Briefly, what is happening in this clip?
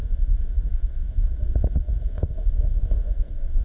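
Stomach gurgling and rumbling, picked up close against the belly: a constant low rumble with clusters of squelchy gurgles.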